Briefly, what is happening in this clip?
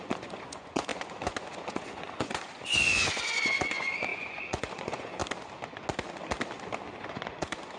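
New Year's fireworks going off in a continuous run of bangs and crackles.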